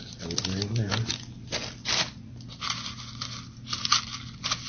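Tissue paper and thin plastic wrapping crinkling and rustling in a string of short crackles as small items are unwrapped and handled.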